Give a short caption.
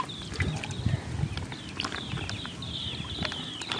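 Pond water sloshing and splashing softly inside a floating plastic bag as a hand stirs it, with scattered light clicks and crinkles.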